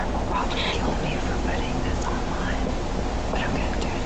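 A woman whispering softly, close to the microphone.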